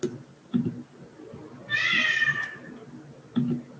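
A faint, short, high-pitched cry about two seconds in, slightly falling in pitch, among a few soft clicks.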